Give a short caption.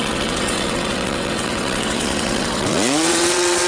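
Two-stroke chainsaw idling steadily.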